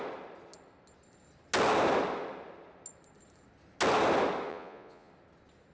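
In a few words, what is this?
pistol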